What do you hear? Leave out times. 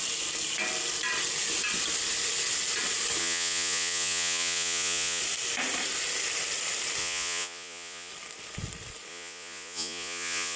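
Sliced shallots and ginger-garlic paste sizzling in hot oil in a stainless steel pressure cooker, with a few clinks and scrapes of a metal ladle as they are stirred.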